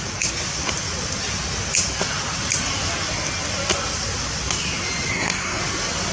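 Sharp, separate clicks and snaps, about seven of them at irregular intervals, over a steady low background rumble.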